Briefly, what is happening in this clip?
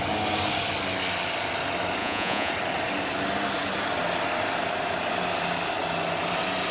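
Pulling tractor's engine running flat out as it drags a weight-transfer sled, loud and steady with a held engine note.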